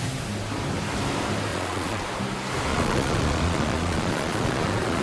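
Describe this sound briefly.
Small waves breaking and washing up a black sand beach.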